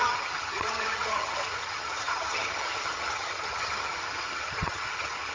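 Steady rush of water at a waterslide start, under scattered voices, with two sharp knocks, one about a second in and one near five seconds in.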